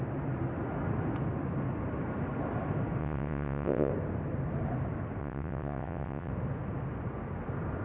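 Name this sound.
freight train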